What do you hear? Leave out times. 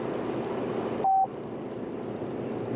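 Steady road and engine noise inside a car cabin at highway speed.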